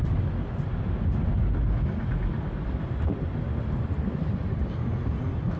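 Outdoor city ambience: a low, steady rumble of traffic with wind buffeting the microphone, and faint footsteps at walking pace.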